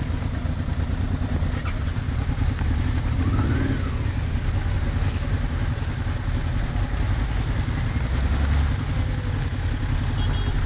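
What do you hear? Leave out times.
Motorcycle engine running steadily at low speed, heard from on the bike, a continuous low-pitched engine sound.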